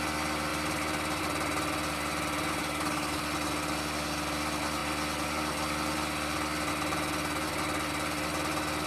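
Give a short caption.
Honda MB50's 49cc two-stroke single-cylinder engine running under way.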